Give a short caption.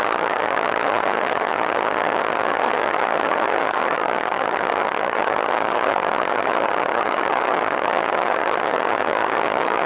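Steady, loud rush of airflow and propeller noise picked up by a camera riding on a small fixed-wing drone in cruise flight, unchanging throughout with no distinct motor whine.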